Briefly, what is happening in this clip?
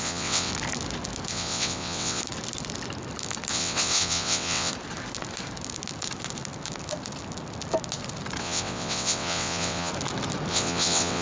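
Knife blade cutting and scraping a wooden spoon by hand.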